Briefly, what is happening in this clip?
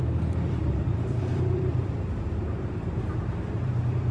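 Cabin of a New Flyer Xcelsior XD40 diesel bus under way: a low, steady drone from its Cummins L9 engine and Allison automatic transmission.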